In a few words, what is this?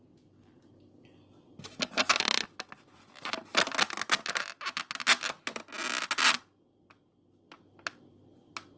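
scratching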